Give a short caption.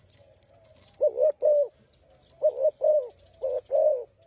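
Spotted dove cooing over and over, its low coos coming in short phrases of two to four notes with brief pauses between phrases.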